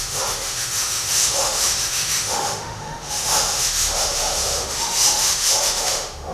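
Paintbrush scrubbing paint onto canvas in rapid back-and-forth strokes, pausing briefly about halfway through.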